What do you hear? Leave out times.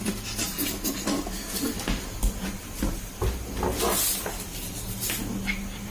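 Light knocks, clicks and scrapes of a finned LED floodlight housing being handled, turned over and laid on a table.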